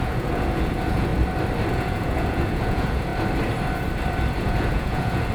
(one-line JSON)
{"title": "東港陸橋, Yilan City - Railroad crossing", "date": "2014-07-05 10:08:00", "description": "in the Railroad crossing, Traffic Sound, Hot weather, Traveling by train\nSony PCM D50+ Soundman OKM II", "latitude": "24.76", "longitude": "121.76", "altitude": "12", "timezone": "Asia/Taipei"}